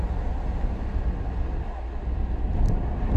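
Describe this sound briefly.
Car road noise, a steady low rumble.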